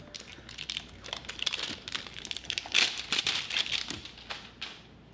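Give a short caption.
Plastic packaging crinkling as a small wrapped accessory is unwrapped by hand. A few sharp clicks come first.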